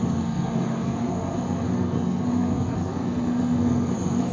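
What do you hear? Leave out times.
Caterpillar 6030 hydraulic mining excavator running steadily under load as it digs rock and loads a haul truck, a constant heavy diesel drone.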